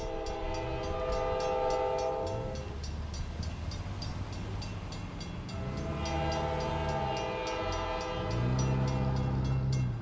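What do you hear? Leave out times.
Norfolk Southern freight locomotive's air horn blowing its grade-crossing warning.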